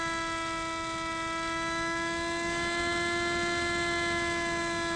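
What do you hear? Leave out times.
Spyhawk RC plane's electric motor and propeller running at a steady high whine, heard close up through the keychain camera's microphone on the airframe, with a low wind rush underneath.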